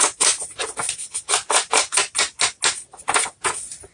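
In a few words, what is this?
ink pad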